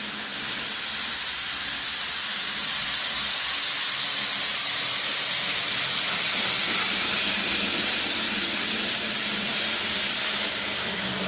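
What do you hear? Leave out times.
Model trains (KiHa 85 series and 321 series) running on a home layout: a steady rushing hiss of wheels on track with a faint low motor hum.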